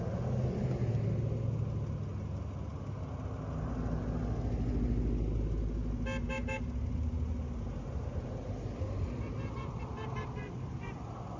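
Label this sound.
passing vehicles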